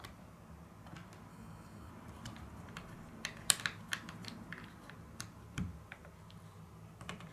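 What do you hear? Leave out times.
Small plastic LEGO bricks being handled and pressed together on a wooden tabletop: irregular sharp clicks and taps, coming in small clusters with pauses between.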